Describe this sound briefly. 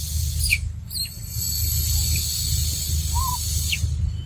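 Forest ambience.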